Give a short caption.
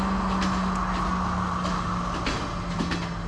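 Diesel passenger train pulling in close alongside: a loud, low engine drone with a steady tone that slowly falls in pitch.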